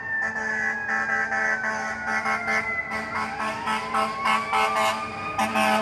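FDNY fire engine responding with its air horn in quick repeated blasts over a wailing siren whose pitch slides down and then climbs again, growing louder near the end as the rig passes.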